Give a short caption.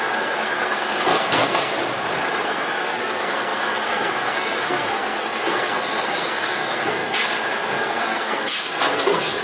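1985 White front-loader garbage truck running, with a steady high whine over the engine.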